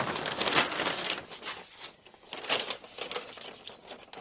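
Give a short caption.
A large paper plan sheet being picked up and handled, rustling and crinkling in irregular bursts.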